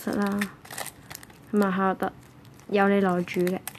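Clear plastic card packaging crinkling in short crackles as the bagged cards are handled, with a woman talking over it in three short phrases.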